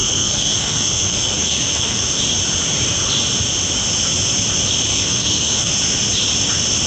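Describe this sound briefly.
Steady, high-pitched insect chorus, unbroken throughout, with faint short chirps now and then.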